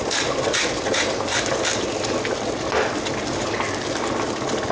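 Meatballs in tomato sauce sizzling and simmering in a pan, with a run of short regular taps about two or three a second, then a single sharp click about two and a half seconds in.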